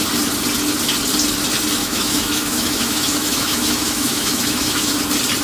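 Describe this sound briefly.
Water pouring from the inlet into the stainless drum of an LG WT7300CW top-load washer, a steady splashing fill; this is the test cycle's fill stage, checking the hot and cold water inlet valves.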